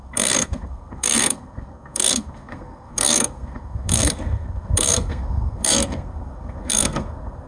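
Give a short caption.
Small hand ratchet on a long extension.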